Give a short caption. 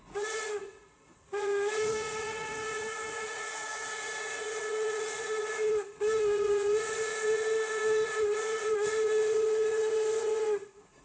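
Norfolk and Western #475's steam whistle blowing four blasts, long, long, short, long: the grade-crossing signal. Each blast carries a hiss of escaping steam.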